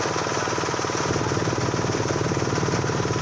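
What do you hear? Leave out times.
Small rice combine harvester's engine running steadily with a fast, even pulse.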